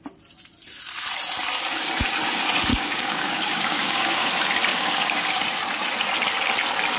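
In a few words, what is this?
deep frying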